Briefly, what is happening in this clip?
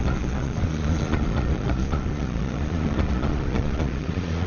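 Steam locomotive and its train of coaches passing close by on the line.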